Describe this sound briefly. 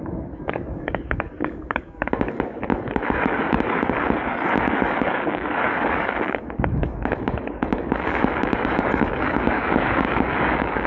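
Fireworks display going off in a dense barrage.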